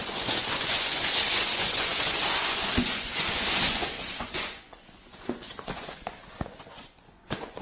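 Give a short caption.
Plastic mailing bag crinkling and rustling as it is pulled off a cardboard box.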